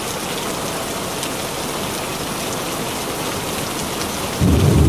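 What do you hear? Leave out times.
Rain-and-thunder ambience: a steady hiss of falling rain.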